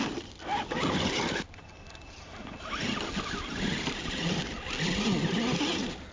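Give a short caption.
Traxxas E-Maxx electric RC monster truck's motors and gears whining in repeated throttle bursts that rise and fall in pitch, with short pauses between. Its tyres scrabble over dirt and stones as it climbs a rocky slope.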